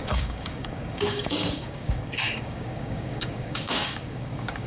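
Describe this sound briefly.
Scattered single clicks and knocks at irregular intervals over a steady low hum, including light switches being clicked off.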